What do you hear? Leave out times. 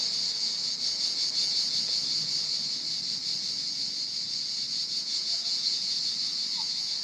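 A dense, steady chorus of insects trilling high and continuously, with a faint low rumble underneath.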